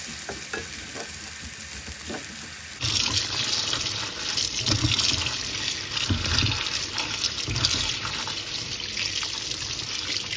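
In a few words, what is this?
frying food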